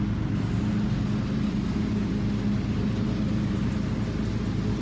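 Steady low mechanical drone, a constant engine-like hum that holds an even pitch throughout.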